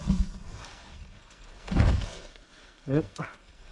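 Leaves and branches rustling as someone pushes through dense undergrowth, with a low thump near the start and one loud puff of noise about two seconds in.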